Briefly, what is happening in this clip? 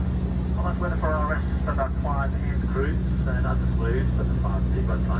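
Cabin drone of a Dash 8 Q300 turboprop airliner in cruise: the Pratt & Whitney PW123 engines and propellers make a steady, loud, low hum of several level tones.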